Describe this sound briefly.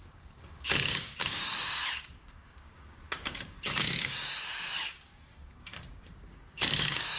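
Cordless impact wrench spinning off a car wheel's 21 mm lug nuts.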